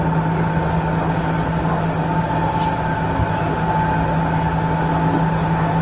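A steady machine hum with a low tone and a fainter, higher whine over a constant rushing noise.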